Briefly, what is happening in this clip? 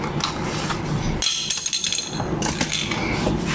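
Scattered plastic clicks, taps and scrapes as a Toyota Yaris driver's door power window switch is pried out of its plastic armrest bezel with a small screwdriver, over a steady low hum.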